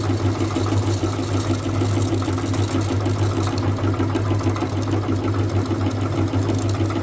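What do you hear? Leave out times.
Motor-driven meat grinder running steadily with a constant hum, its auger and plate grinding water beads (Orbeez) into crushed gel.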